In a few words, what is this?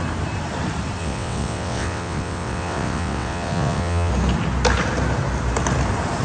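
skateboard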